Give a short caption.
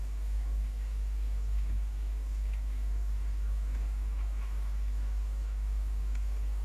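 Steady low electrical hum with faint hiss, the background noise of the recording setup.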